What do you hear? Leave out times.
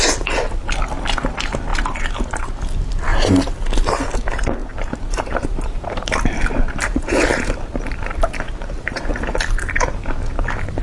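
Close-miked biting and wet chewing as braised pig's trotters are eaten, with many small clicks and smacks of the lips and soft skin.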